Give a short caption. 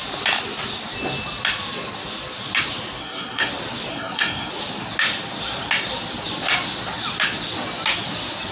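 Arnis sticks clacking together in a two-person single sinawali drill.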